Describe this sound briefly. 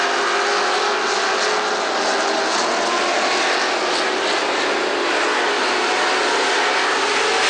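Several Pro Truck race trucks' Chevrolet crate engines running hard around an asphalt oval, overlapping engine notes rising and falling in pitch as the trucks go through the turns and past.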